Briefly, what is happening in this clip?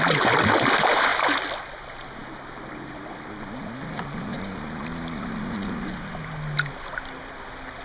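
Water running and lapping at the shore.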